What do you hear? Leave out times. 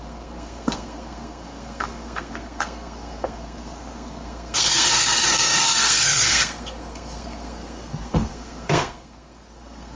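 Clicks and knocks of handling on a wooden cabinet door.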